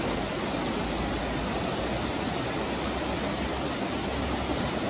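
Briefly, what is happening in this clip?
Muddy floodwater rushing over a low weir and churning through whitewater rapids, a steady continuous rush of water.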